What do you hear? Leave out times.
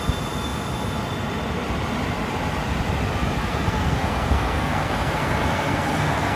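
An Indian Railways WAP-4 electric locomotive and its passenger coaches rolling past close by along a station platform.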